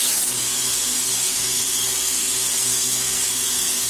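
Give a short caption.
Belt grinder running steadily, its motor humming under the hiss of the abrasive belt as a CPM 15V steel knife blade is ground against it, throwing sparks.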